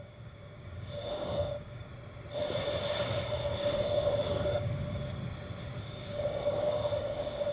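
Hiss and scrape of sliding down a packed-snow ski slope, swelling in surges about one, three and six and a half seconds in, with a faint steady whine underneath.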